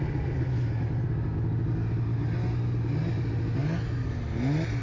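Snowmobile engines running steadily at low revs, then revved up and down several times from about three seconds in.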